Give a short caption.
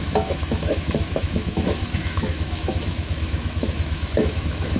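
Chopped onions sizzling in hot oil in a metal karahi as they fry toward golden brown, stirred and scraped with a wooden spatula.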